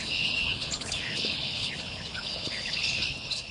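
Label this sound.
songbird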